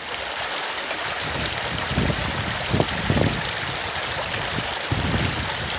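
Small rocky mountain stream running over stones, a steady rushing babble of water, with a few brief low rumbles mixed in.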